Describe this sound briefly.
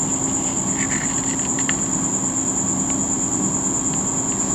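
A steady, unbroken high-pitched insect trill, typical of a cricket, over a low hum, with a few faint ticks.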